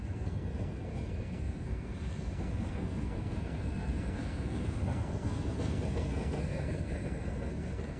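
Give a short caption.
Freight train cars rolling past at close range: a steady, loud rumble with the steel wheels clattering over the rails.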